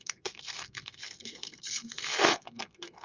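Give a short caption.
A foil trading-card pack being torn open and crinkled by hand.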